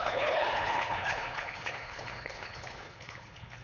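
Audience laughing and clapping, swelling just before and gradually dying away.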